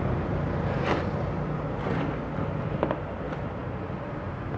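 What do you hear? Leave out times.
A steady low hum with a few faint, light knocks as the opened metal chassis of an inverter welder is handled and turned on a workbench.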